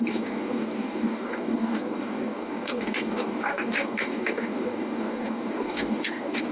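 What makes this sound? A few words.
paper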